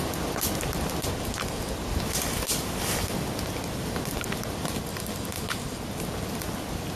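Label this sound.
campfire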